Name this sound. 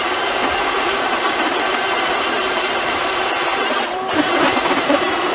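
belt sander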